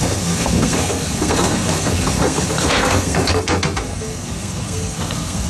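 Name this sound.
frying oil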